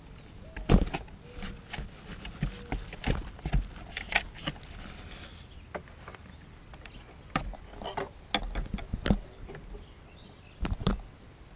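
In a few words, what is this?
quadcopter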